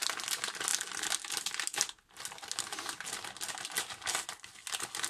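A metallised crisp packet of jalapeño grills crinkling continuously as it is pulled open and handled, with a brief pause about two seconds in.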